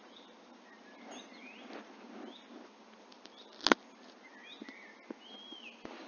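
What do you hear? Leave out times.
Birds chirping faintly over outdoor background noise.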